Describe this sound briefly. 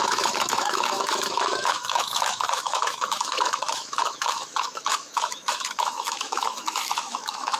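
Hoofbeats of several ridden gaited (marchador) horses on asphalt: a fast, dense clatter of hooves that grows fainter as the horses move away.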